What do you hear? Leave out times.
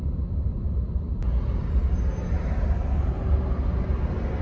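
Steady low rumble of a vehicle rolling slowly in a queue, heard from inside its cabin.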